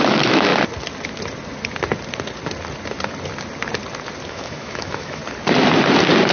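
Rain pattering steadily on the MSR Hubba Hubba NX2 tent's flysheet. It drops away suddenly about half a second in to a much quieter stretch of faint scattered ticks, and comes back just as suddenly about five and a half seconds in.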